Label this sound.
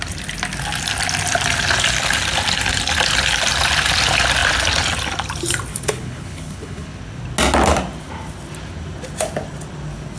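pouring liquid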